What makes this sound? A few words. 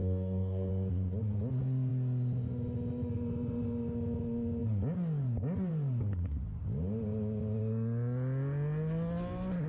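motorcycle engine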